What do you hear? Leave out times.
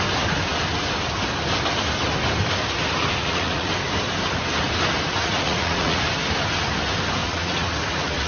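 Heavy rain mixed with hail pouring down in a thunderstorm, a dense, steady hiss of drops and hailstones striking the ground and surfaces.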